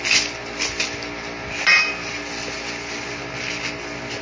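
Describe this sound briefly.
Scattered clinks and knocks of a spoon against a stainless steel mixing bowl, with light rustling of aluminium foil, as ground-pork mixture is scooped out and spread.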